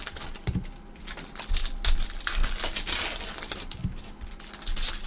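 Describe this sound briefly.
Clear plastic trading-card pack wrappers being torn open and crinkled by hand, an irregular run of crackling rustles. A few soft knocks come in between.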